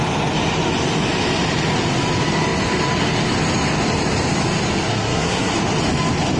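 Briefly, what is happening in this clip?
Airliner engines running loud and steady.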